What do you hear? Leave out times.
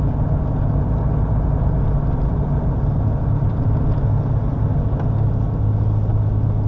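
Truck on the move.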